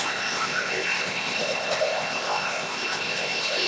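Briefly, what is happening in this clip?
Forest ambience: a steady, high-pitched insect drone with scattered clicks and rustles, mostly in the first two-thirds, and faint voice-like sounds underneath.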